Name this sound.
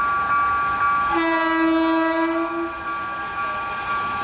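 crossing bell, train horn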